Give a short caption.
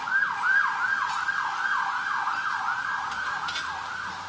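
Emergency vehicle siren in a fast yelp.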